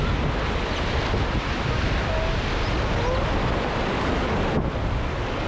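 Whitewater rapids rushing around an inflatable raft, a loud steady noise, with wind buffeting the microphone.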